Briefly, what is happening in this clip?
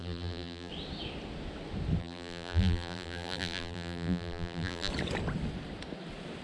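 River water sloshing and lapping around a wading angler, with a few low thumps.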